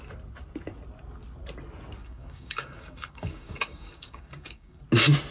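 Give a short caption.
A person chewing and biting food, with faint crunches and small mouth clicks.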